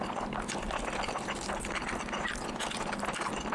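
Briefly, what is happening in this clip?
Close-miked eating sounds: a person chewing and biting food, many small irregular clicks and crunches.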